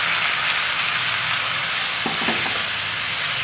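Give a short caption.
Marinated chicken sizzling steadily in hot oil in a nonstick frying pan as it is stirred with a wooden spatula.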